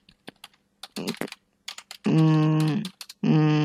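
Computer keyboard clicking as someone types, with irregular keystrokes throughout. In the second half a person hums two steady, level "mm" tones over the typing, louder than the keys.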